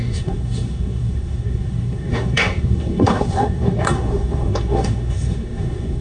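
Power cord handled and its plug pushed into the projector's power inlet: a few faint clicks and light knocks, the loudest about two seconds in, over near silence.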